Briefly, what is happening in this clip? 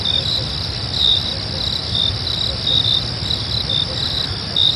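Crickets chirping in a chorus: a steady high trill with a regular, unbroken string of chirps.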